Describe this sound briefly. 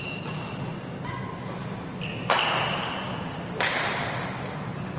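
Badminton rally: rackets striking the shuttlecock again and again in sharp knocks that echo in the hall.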